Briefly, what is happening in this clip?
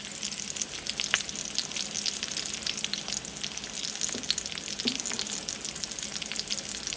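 Scrambled eggs sizzling in a skillet on a wood cook stove, a steady crackle of many fine pops, with a slotted spatula stirring and scraping them a few times.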